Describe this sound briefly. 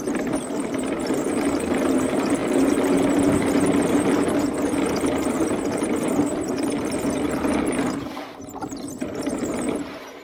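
Homebuilt wooden tank driven by dual NPC Black Max electric motors, its plywood-slat tracks clattering over pavement as it drives.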